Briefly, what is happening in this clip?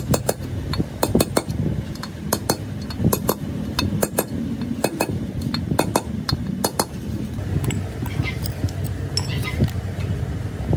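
Sharp metallic taps of a hammer driving a seal into the bore of a pump's aluminium seal housing. The taps come singly and in quick runs of two or three, with short pauses between, over a steady low rumble.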